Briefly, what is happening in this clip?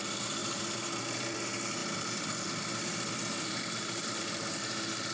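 Coral-fragging band saw running steadily.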